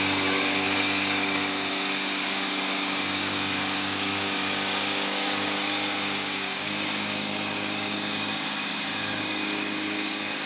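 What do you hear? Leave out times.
Gtech AirRam K9 cordless upright vacuum cleaner running.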